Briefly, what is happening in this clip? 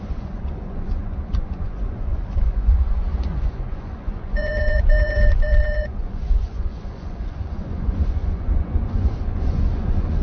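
A car driving along a city street, heard from inside the cabin: a steady low rumble of engine and tyres on the road.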